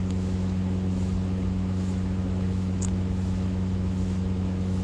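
Steady low machine hum made of several even tones, unchanging throughout, with one faint small click about three seconds in.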